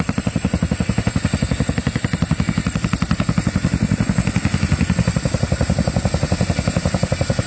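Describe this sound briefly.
Boeing CH-47 Chinook tandem-rotor helicopter hovering close by: loud, fast, even rotor-blade chop, with a steady high whine above it.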